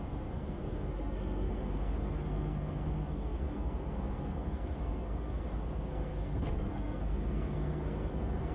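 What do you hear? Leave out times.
Inside a car cruising at highway speed: steady engine and tyre rumble, with a faint engine hum that drifts in pitch.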